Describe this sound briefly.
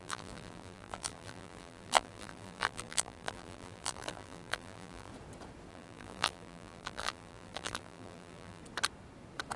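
A small metal pick scraping and gouging pits into a block of dyed gym chalk, making short crisp scratches and clicks at irregular intervals as the chalk crumbles away.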